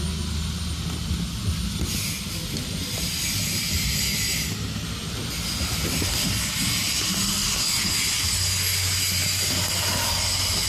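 Outdoor background of a steady low hum with a high hiss over it, and a plastic tarp rustling and crinkling around the middle as it is lifted by hand.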